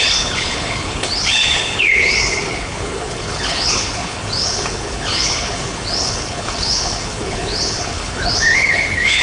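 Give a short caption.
Outdoor wildlife ambience.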